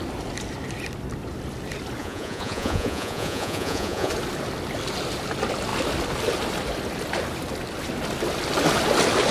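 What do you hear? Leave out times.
Sea waves washing and splashing among the concrete tetrapods of a breakwater, with wind on the microphone.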